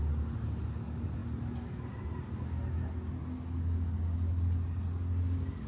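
Road traffic on a city avenue: a low, steady rumble of vehicle engines, louder for a couple of seconds from about three and a half seconds in.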